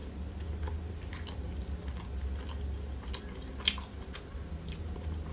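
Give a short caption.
A person chewing a mouthful of varenik (dumpling) with mayonnaise.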